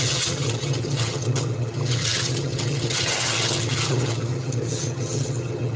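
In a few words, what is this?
bubble wrap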